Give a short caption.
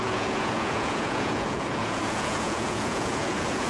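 A Midosuji Line subway train running along the platform, with a steady rumble of wheels on rail. A couple of brief tones sound later on.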